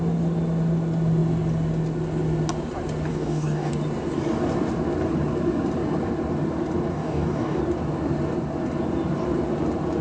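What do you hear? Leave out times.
Steady cabin drone inside a taxiing Boeing 737-700.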